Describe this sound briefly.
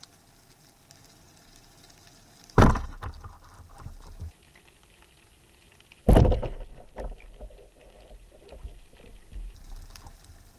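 Underwater sounds of a speargun and its rig.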